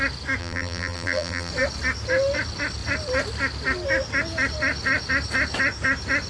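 An animal calling in a fast, even series of short honking calls, about four a second, over a steady high-pitched whine.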